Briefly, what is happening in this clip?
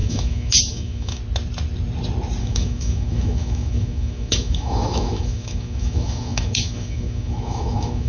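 Scattered small plastic clicks as a pick works the clips of a wiring-harness connector plug, over a faint low hum.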